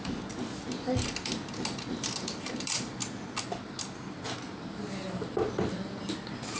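Small metallic clicks and taps of a sewing machine's bobbin case being handled and fitted into the shuttle under the tilted-back head. A louder knock comes near the end, as the machine head is set back down onto its cabinet.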